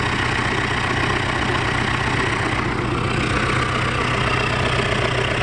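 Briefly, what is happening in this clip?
Diesel engine running bare on the ground, out of its vehicle, idling steadily on a test run after a rebuild in which it was re-sleeved following a seizure.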